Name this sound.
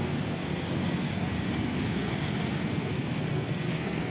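ambient noise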